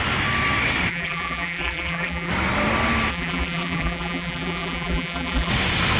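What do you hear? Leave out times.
Truck-mounted mobile crane working a lift.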